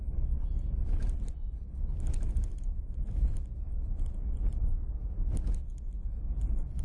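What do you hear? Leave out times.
Car driving over a sandy dirt track, heard from inside the cabin: a steady heavy low rumble of engine and tyres, with frequent irregular rattles and knocks as the car jolts over the rough surface.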